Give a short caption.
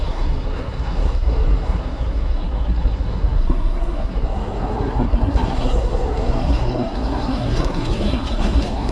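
Steady city street traffic noise from passing cars and buses, a continuous low rumble, with snatches of passers-by talking.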